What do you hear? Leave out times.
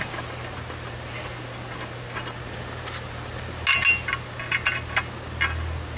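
Small metallic clicks and taps of screws being set into holes in a metal conveyor leg upright and turned by hand.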